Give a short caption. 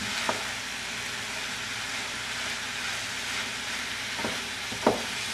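Spaghetti squash and vegetables sizzling in a pan on the stove while a wooden spoon stirs and tosses them: a steady hiss with a few sharp knocks of the spoon against the pan.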